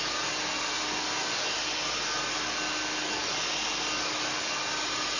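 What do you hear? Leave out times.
Stick vacuum cleaner running steadily on a rug: a constant motor tone over a rushing hiss.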